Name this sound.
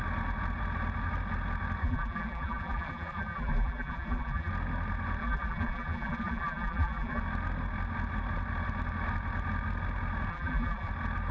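motorcycle engine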